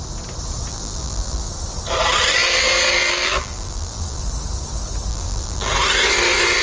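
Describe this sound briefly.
Kobalt 80V brushless cordless hedge trimmer with dual-action blades, running in bursts as it cuts through bushes.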